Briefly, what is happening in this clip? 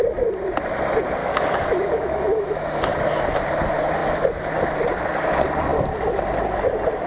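Nissan Patrol 4x4's engine revving and labouring, rising and falling, as it climbs a bank and wades through a shallow river, with water splashing around the wheels.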